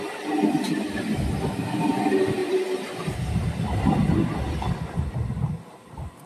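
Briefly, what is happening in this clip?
Howrah local electric multiple-unit train running past a level crossing, its wheels clattering and rumbling unevenly over the rails.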